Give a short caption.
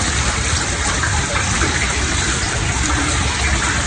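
Steady rushing of running water from a small stream channel running through the room, with a few faint clicks over it.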